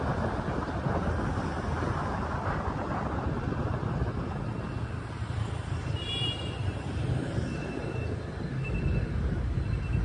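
Steady city street traffic noise with wind rumbling on the microphone. In the second half, faint short high beeps repeat about once a second.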